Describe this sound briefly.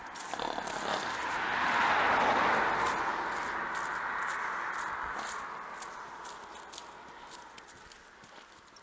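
A vehicle driving past on the road.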